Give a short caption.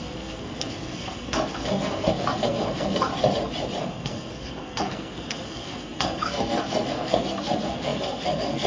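Steel ladle stirring and scraping onions and green chillies around a black iron wok, in several spells with short clinks against the pan, over a steady hiss of frying and the gas burner.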